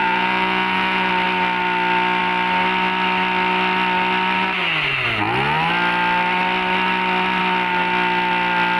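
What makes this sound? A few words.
brushcutter engine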